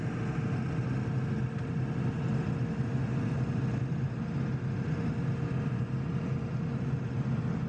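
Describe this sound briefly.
Steady engine drone and road noise inside the cab of a one-ton dually pickup under way.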